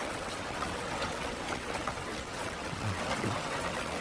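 Steady rain falling, an even hiss of water with no breaks.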